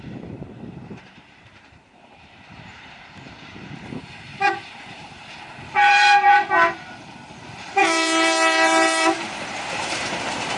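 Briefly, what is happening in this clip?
WDG3A ALCO diesel locomotive sounding its multi-tone horn: a short toot, a quick double blast and a long blast.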